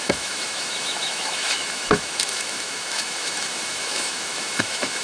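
Wooden knocks of a dull axe stuck in a pine log hitting a wooden chopping block: two sharp knocks about two seconds apart, the second louder, then a few light taps.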